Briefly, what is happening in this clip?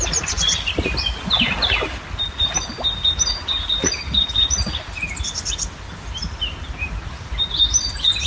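Songbirds singing in repeated phrases of quick, high notes that come and go, over a low steady rumble.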